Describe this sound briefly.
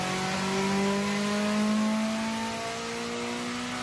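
Car engine running under steady acceleration.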